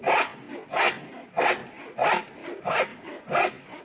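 A hand saw cutting through wood in steady, even strokes, about three strokes every two seconds.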